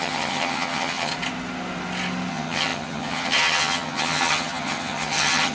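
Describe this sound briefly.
Large-format inkjet printer with an Epson DX5/DX7 printhead running, likely printing a nozzle test strip: a steady mechanical hum with clicks.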